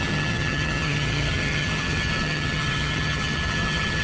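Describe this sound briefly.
Helicopter cabin noise in flight: the steady drone of the rotor and engine, with a constant high whine over it.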